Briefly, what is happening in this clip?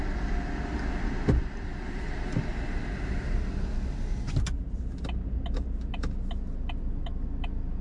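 Car running, heard inside its cabin.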